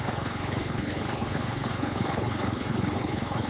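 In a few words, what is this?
lawn mower engine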